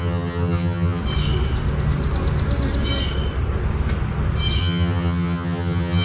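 A bird calling outdoors: four short, high calls about every second and a half to two seconds, with a fast high trill between the first two. Under them runs a steady low hum from the honeybees around the opened hive.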